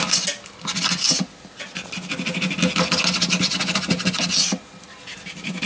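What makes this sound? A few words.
knife cutting fish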